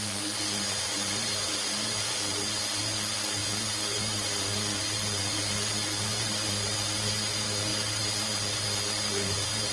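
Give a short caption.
Electric random orbital sander with a dust-extraction hose running steadily as it sands primer on a car bonnet, a constant motor hum and hiss.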